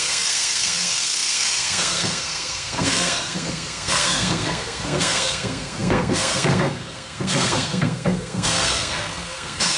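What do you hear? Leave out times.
Small 0-4-2 steam locomotive Kilrie in steam.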